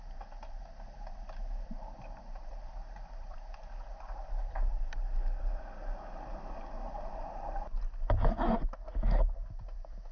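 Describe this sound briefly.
Muffled underwater noise picked up by a camera in a waterproof housing during a freedive.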